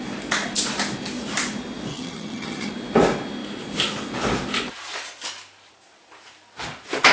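Dishes and kitchenware clinking and knocking as they are handled at a kitchen counter, with one heavier knock about three seconds in. The background then cuts off suddenly, and a few sharp knocks follow near the end.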